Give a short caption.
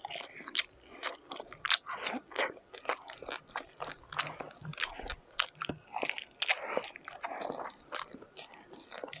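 Close-up eating sounds of a person chewing and biting mouthfuls of rice and marinated grilled meat (beef tapa and pork tocino): a steady run of irregular wet clicks and crunches.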